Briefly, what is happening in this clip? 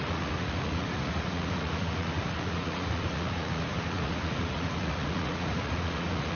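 Steady rush of air noise inside an airliner's cockpit in flight: an even hiss over a low rumble, unchanging throughout.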